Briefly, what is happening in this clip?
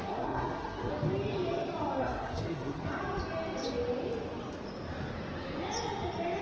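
Rubber dodgeballs bouncing on a hard sports-hall court amid the overlapping chatter and shouts of many players and onlookers, all echoing in a large hall.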